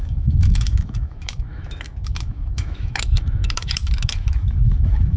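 A climbing quickdraw being clipped to a steel bolt hanger: carabiners clinking and gates snapping, in sharp metallic clicks, a cluster about half a second in and a denser flurry around three and a half to four and a half seconds in, over a steady low rumble.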